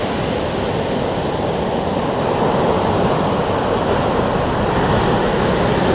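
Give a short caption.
Pacific surf breaking and washing up a flat sandy beach: a steady rush of white water.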